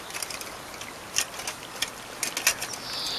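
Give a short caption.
Hovawart puppies eating from stainless-steel bowls held in a metal rack: scattered clicks and clinks of teeth and food against the metal.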